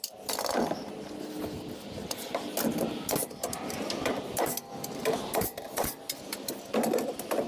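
Pneumatic nail gun firing a series of sharp, unevenly spaced shots as it drives nails at an angle through a wooden stud into the framing.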